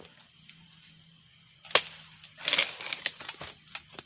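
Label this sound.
palm harvesting chisel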